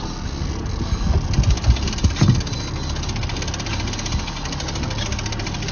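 Boat's outboard motor running steadily at trolling speed, with a few dull low thumps about one and a half to two and a half seconds in.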